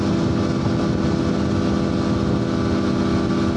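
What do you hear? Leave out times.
Outboard motor of a motorboat running steadily at speed, a loud, even drone with the rush of water.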